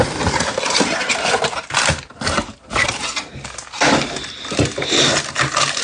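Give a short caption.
Crinkling and tearing of plastic and foil wrapping as a Panini Mosaic football trading-card mega box and its packs are handled and opened, with irregular sharp crackles and clicks throughout.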